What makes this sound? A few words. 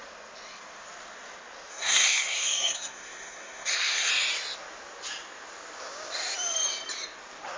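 parrot chick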